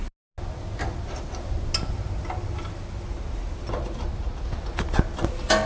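Irregular light metal clicks and clinks as a rusted lower control arm pivot bolt is worked loose and drawn out by hand, with a louder ringing clink shortly before the end.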